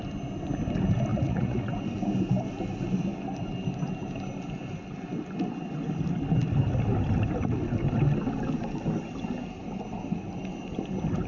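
Underwater sound picked up by a GoPro in its waterproof housing: a steady, muffled rumble and gurgle of water, rising and falling unevenly, with a faint high whine throughout.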